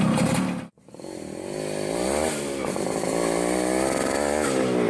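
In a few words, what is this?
motorcycle engine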